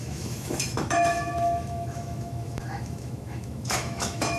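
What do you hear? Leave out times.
A dog scuffling and pawing at a mattress: a few short scratchy scuffs and a sharp click.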